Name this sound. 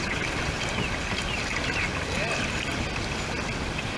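flowing water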